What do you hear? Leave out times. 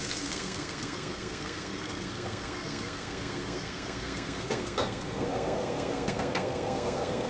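Food sizzling and being stirred in a hot pan or wok, a dense steady hiss with scattered sharp clicks.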